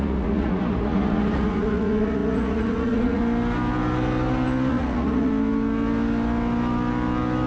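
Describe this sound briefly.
Honda Civic race car's 1.6-litre four-cylinder engine, heard from inside the cockpit, pulling hard through the gears.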